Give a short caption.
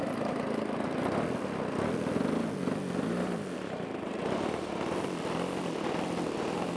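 Engine of a large radio-controlled aerobatic model plane running on the ground.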